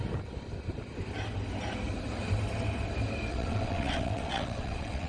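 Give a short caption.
The tail of an ICE high-speed train rushes past close by.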